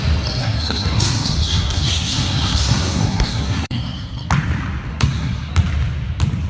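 Basketball dribbled on a wooden sports-hall floor. Its bounces come in a steady rhythm, about one and a half a second, in the second half.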